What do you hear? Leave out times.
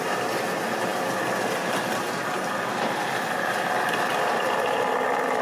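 Triang or Lima model railway train running on the track.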